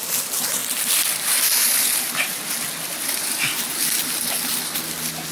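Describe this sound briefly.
Dogs digging in the dirt.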